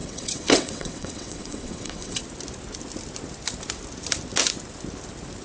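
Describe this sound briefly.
Wood campfire crackling, with irregular sharp pops over a soft low hiss. A few pops stand out louder.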